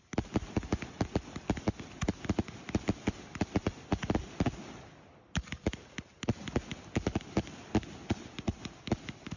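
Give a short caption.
Aerial fireworks going off in quick succession.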